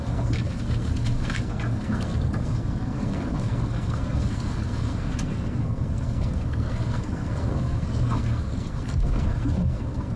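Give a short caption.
Steady wind rumble on the microphone aboard a small boat at sea, with faint water sounds and a few light clicks.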